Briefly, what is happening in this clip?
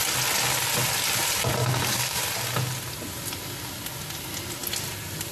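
Beaten eggs sizzling in hot oil in a wok while a spatula stirs and scrapes them.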